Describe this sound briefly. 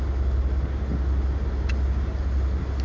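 A tugboat's diesel engines running with a heavy, steady low drone.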